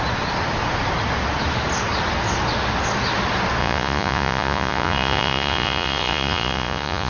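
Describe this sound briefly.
Steady city traffic noise.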